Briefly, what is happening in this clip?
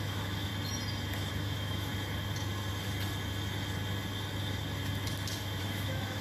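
Steady low hum with no change in pitch or level, with a few faint high chirps and light clicks over it.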